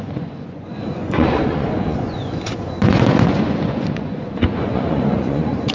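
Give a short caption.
Fireworks display: aerial shells bursting in a string of sharp bangs, each trailing off in an echo, over a continuous low rumble.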